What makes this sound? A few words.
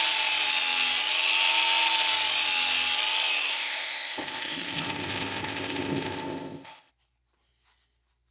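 angle grinder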